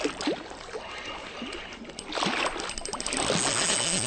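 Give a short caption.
Sea water washing and trickling against shoreline rocks, with scattered light clicks and a quick run of fast ticks.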